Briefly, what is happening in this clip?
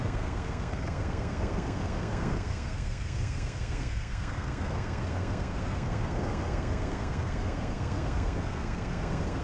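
Steady wind noise rushing over a helmet camera's microphone during parachute canopy flight, a loud, even rumble heaviest in the low end.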